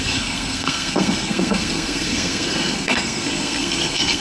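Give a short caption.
Irregular sharp taps, scuffs and rustles as cats bat and pounce at a feather wand toy on concrete, over a faint steady high-pitched tone.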